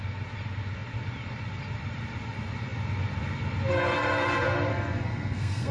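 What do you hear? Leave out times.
Norfolk Southern diesel freight locomotive's air horn sounding a chord of several notes for the grade crossing as the train approaches.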